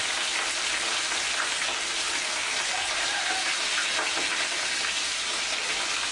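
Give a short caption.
Seasoned snapper frying in hot oil: a steady, even sizzle.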